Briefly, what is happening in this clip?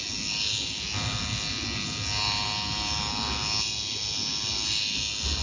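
Pen-style permanent makeup tattoo machine running with a steady, faint electric buzz while its needle works pigment into the eyeliner along the lash line.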